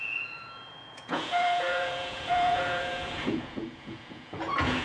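Commuter train doors closing at a station stop: a pneumatic air hiss with a two-note chime sounding twice, a few knocks, then a sharp thud as the doors shut about four and a half seconds in.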